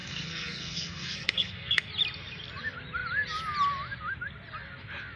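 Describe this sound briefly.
Many birds chirping and calling.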